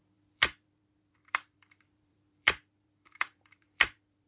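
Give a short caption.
SIG Sauer SP2022 CO2 airsoft pistol dry-fired with the magazine out: the trigger is pulled over and over, the barrel and internal hammer mechanism giving about six sharp clicks at uneven intervals.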